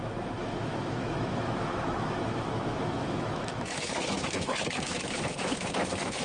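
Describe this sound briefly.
A steady noise.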